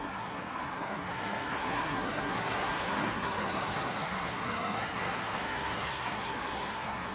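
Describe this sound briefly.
Road traffic noise from cars and trucks passing on a motorway: a steady rushing hiss that slowly swells and fades as vehicles go by.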